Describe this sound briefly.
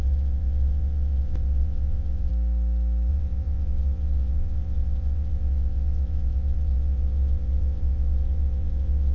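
Steady electrical mains hum: a loud low buzz with a stack of overtones, unchanging throughout, over a faint hiss with a few faint ticks.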